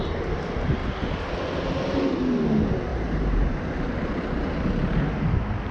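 Steady outdoor street noise with a motor vehicle engine; the engine's pitch falls about two to two and a half seconds in.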